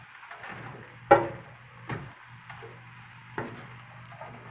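Wooden spatula stirring and breaking up fried rice in a skillet, with a few sharp knocks of the spatula against the pan, the loudest a little over a second in, over a faint sizzle of the frying rice.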